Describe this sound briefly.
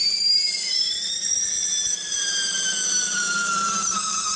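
Drill press turning an adjustable reamer through a bolt hole in a Harley 45 flathead cylinder head, the press at its lowest speed, which is still faster than wanted for reaming. The motor hums steadily.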